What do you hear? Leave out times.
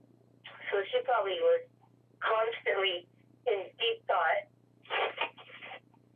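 Speech heard over a telephone line, thin-sounding, in a few short phrases with pauses, over a faint steady hum.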